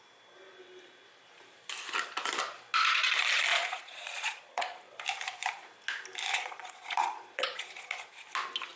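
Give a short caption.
Clicks, clinks and knocks of kitchen handling: a plastic tub of dried broth tablets opened and handled, the tablets dropped into a ceramic saucepan of water, and things set down on a wooden cutting board.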